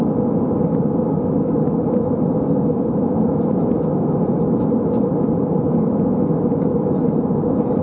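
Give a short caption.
Steady cabin drone of an Airbus A320-232 in flight, heard from a window seat by the wing: the rush of airflow mixed with the hum of its IAE V2500 engines.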